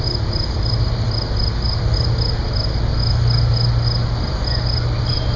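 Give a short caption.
Insects chirping in an even, high-pitched pulse, over a low steady hum.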